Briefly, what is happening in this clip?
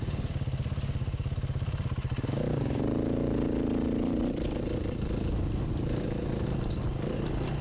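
KTM enduro motorcycle engine, heard from the rider's own bike, revving up and easing off again and again with the throttle as it rides a dirt trail.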